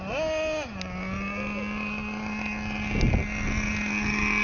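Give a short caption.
Traxxas Revo RC truck's small two-stroke nitro glow engine running.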